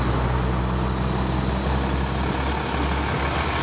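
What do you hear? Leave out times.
Heavy trucks driving slowly past one after another, their engines running steadily.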